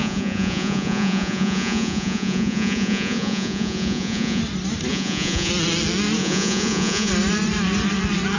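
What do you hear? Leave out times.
Several small two-stroke motocross bikes racing, their engines revving up and down and overlapping as they pass.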